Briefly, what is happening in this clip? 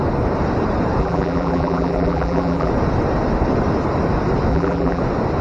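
River water pouring over a weir and churning in the pool below: a steady roar of rushing water that does not change.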